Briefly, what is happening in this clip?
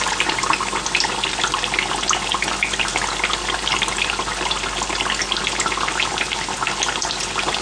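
Breaded zucchini slices frying in hot oil in a pan: a steady sizzle with dense, fine crackling.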